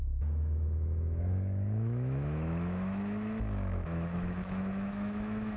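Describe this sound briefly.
BMW F10 520i's 2.0-litre turbocharged four-cylinder, with the catalytic converter removed, a downpipe and M Performance mufflers, heard from a microphone on the trunk lid.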